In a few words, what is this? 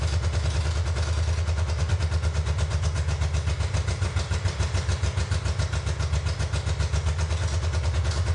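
car engine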